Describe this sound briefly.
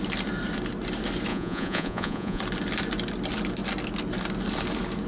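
Paper rustling and crinkling: a paper tag slid into a glassine envelope and journal pages handled, a steady run of short, quick crackles.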